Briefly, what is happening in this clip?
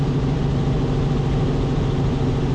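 Robinson R44 helicopter in steady cruise flight, heard from inside the cockpit: engine and rotors make a constant drone with a strong low hum and an even rushing noise over it.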